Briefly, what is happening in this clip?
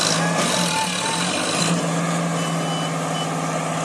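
Diesel engines of a Sonalika DI 745 III tractor and a JCB 3DX backhoe loader running under heavy load as the backhoe pushes the tractor's bogged-down, soil-laden trolley.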